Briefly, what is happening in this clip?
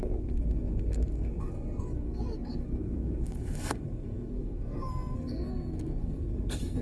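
Cat meowing repeatedly from inside a plastic pet carrier.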